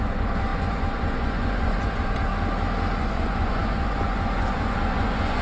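Canadian Pacific GP38-2 diesel locomotive's EMD 16-645 V16 engine running, a steady low throb with a thin steady tone above it.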